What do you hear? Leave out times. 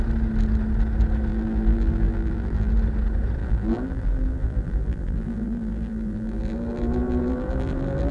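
BMW E36 328i's 2.8-litre straight-six engine pulling hard through the gears, its note climbing and dropping over and over.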